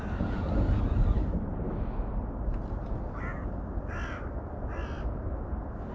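A crow cawing three times, about a second apart, starting about three seconds in, over a steady low rumble.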